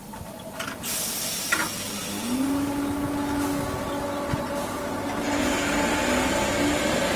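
Great Northern electric multiple unit moving past, its motors whining up in pitch about two seconds in and then holding a steady note. Under the whine is a rush of noise that grows louder about half a second in and again past halfway.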